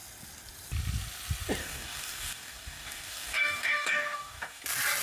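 Onion, garlic, green chili and ginger paste frying in oil on a large iron tawa while a metal spatula works it. The spatula clanks against the griddle a few times with a short metallic ring about three and a half seconds in, then loud sizzling starts near the end.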